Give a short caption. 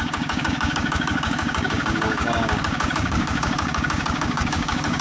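Single-cylinder horizontal diesel engine (an RT155) on a small tractor, running steadily with a rapid, even firing beat.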